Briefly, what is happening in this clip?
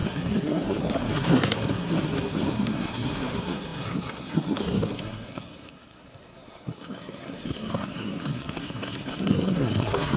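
Scott Genius LT 710 Plus mountain bike riding a dirt trail: tyres rumbling over the ground, the bike rattling and clattering on bumps, with wind buffeting the microphone.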